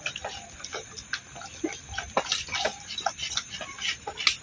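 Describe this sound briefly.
Irregular light clicks and taps of hand food preparation: vegetables being cut with a knife and batter worked by hand in a steel bowl.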